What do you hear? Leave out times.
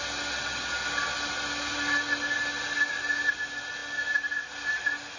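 Spindles of a four-head CNC router with rotary axes carving turning wooden blanks: a steady spindle whine over cutting noise.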